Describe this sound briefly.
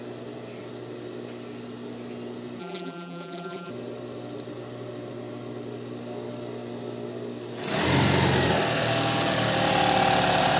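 Morita Special 547 zigzag sewing machine stitching a test seam through denim after being threaded.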